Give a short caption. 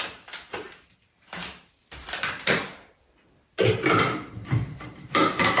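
Making a drink-mix shake: scoop clicks and rustling of the plastic powder pouch, with handling knocks against a plastic bottle.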